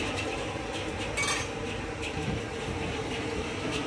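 Dishes and utensils clinking now and then, with one sharp clink about a second in, over a steady background hum.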